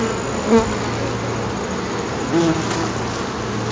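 A colony of honeybees buzzing steadily around an open hive.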